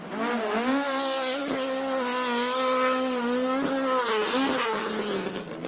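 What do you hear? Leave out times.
Rally cars driven hard one after another, their engines revving high and dropping through gear changes and lifts off the throttle.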